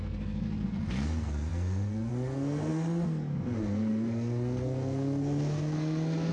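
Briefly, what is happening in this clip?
Engine of a Ferrari Dino replica kit car accelerating through the gears.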